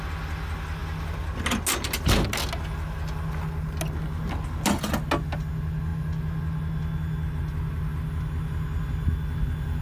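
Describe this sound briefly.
Ford E-350 truck's engine idling steadily in the background, a low even hum.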